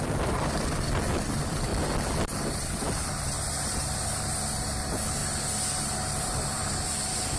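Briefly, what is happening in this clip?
Turbine helicopter flying overhead and coming in to land, with a steady high turbine whine over the rotor noise.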